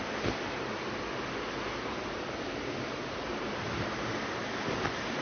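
Steady, even background hiss, with a few soft knocks: one about half a second in, and two more around four and five seconds in.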